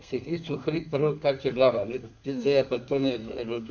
Občina Idrija, Slovenija - Kačje glave
A story about sacred stones
Čepovan, Slovenia, 19 January 2015